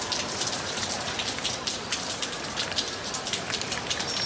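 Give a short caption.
Steady rain falling, an even wash of noise with many small, sharp raindrop ticks close by.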